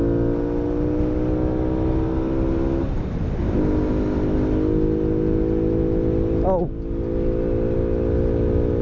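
Honda Wave underbone motorcycle with a 54 mm big-bore single-cylinder engine pulling under throttle, its note rising steadily. It breaks off briefly for a gear change about three seconds in, then picks up and climbs again, with wind rumbling on the microphone underneath.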